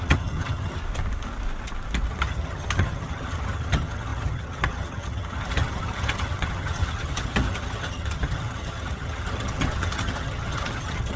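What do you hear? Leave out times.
Small hail and heavy rain pelting a car's roof and windshield, heard from inside the cabin: a dense patter scattered with many sharp clicks of hailstones.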